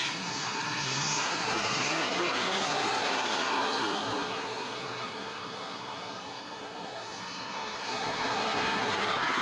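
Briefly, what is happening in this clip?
Fire trucks driving past on a wet road: diesel engines running and tyres hissing on the wet surface.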